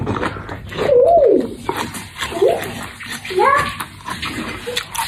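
A dog whining in short rising-and-falling whines, about three times, the last climbing highest, over faint clicks of eating.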